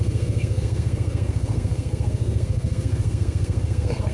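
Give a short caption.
A steady, low engine-like hum that does not change, with faint voices now and then.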